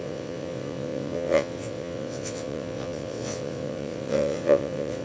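Hands handling a rigid plastic trading-card holder: soft scrapes and a few light clicks, the loudest a little before the end, over a faint steady hum.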